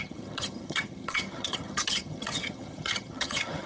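Irregular short clicks and scrapes of a utensil against a bowl, about two or three a second, as wet cat food is being mixed and thinned with water into a soft mush.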